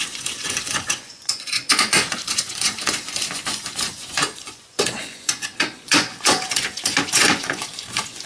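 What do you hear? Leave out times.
Phillips screwdriver driving the CPU heatsink's screws back into a Dell Precision T1700's motherboard: irregular small metal clicks and taps.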